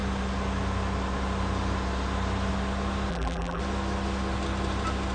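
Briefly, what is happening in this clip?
Diesel engines of large mining haul trucks running at steady speed.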